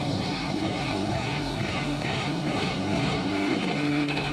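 Vacuum pump switched on moments before, running with a steady motor hum as it pumps the air out of the chamber.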